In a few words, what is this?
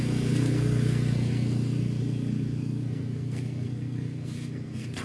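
hammer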